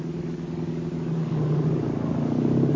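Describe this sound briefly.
Motorcycle engine running steadily.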